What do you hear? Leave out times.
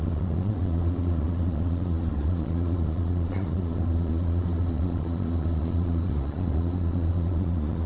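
Steady jet-airliner cabin noise heard from a seat by the wing: a loud, even rumble of engines and airflow.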